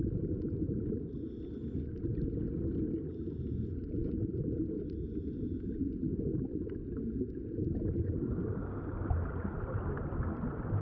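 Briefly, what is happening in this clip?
Heavy bubbling and rumbling heard underwater, from air streaming out of sea-walk diving helmets fed by a surface air hose.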